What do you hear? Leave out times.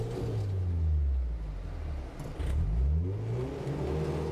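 Suzuki 4x4's engine revving hard and falling back several times as the wheels spin in deep mud, heard from inside the cab. The vehicle is stuck and cannot climb out under its own power.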